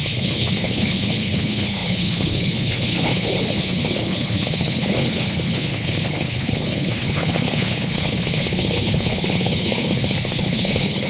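Steady low engine rumble from vehicles on a muddy dirt road, under a constant high-pitched hiss.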